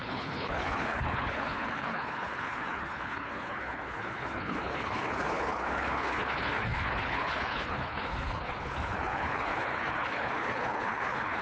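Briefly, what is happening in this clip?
Heavy diesel lorries passing one after another, among them an eight-wheel tipper and an articulated lorry. Engine and tyre noise swells and fades with each pass.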